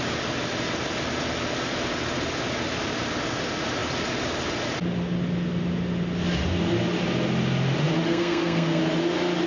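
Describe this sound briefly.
Jeep 4.6 stroker straight-six running on an engine dyno: it runs loud and steady.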